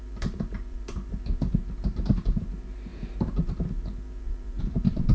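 Typing on a computer keyboard: a run of irregular key clicks, with a cluster of louder clicks near the end.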